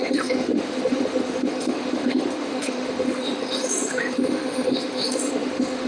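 A faint steady hum with scattered light clicks and taps.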